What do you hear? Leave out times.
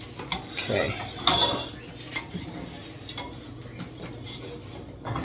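Kitchen utensils and a plate being handled around a stovetop: a few separate light clinks and clatters as a spoon and spatula are set down and picked up, over a low steady hum.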